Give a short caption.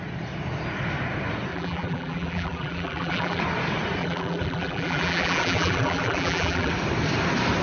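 Boeing 737-800's CFM56-7B turbofan engines on final approach.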